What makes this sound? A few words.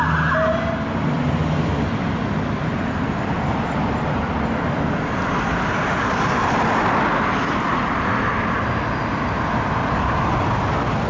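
siren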